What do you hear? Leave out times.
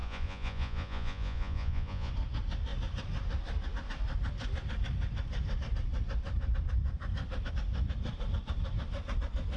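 Bulleid unrebuilt Battle of Britain Pacific No. 34081, a three-cylinder steam locomotive, working hard at the head of a freight train, its chimney exhaust a rapid, unbroken stream of beats over a low rumble as it approaches.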